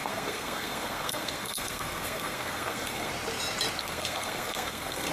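Raw mustard oil poured from a steel bowl onto a yogurt and ground-mustard paste in a steel plate, then fingers starting to work the paste, with a few sharp clicks, the loudest about one and a half seconds in.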